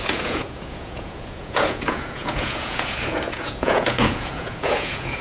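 Camera box packaging being handled: scattered light taps and knocks with soft rustling, the loudest knock a little past three and a half seconds in.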